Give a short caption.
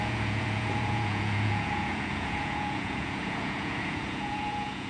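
Large truck-mounted mobile crane's diesel engine running steadily under load as it lifts and swings a steel bridge girder.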